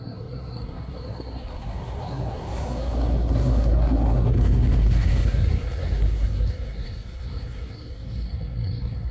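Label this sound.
vehicle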